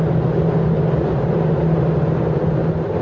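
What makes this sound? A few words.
machine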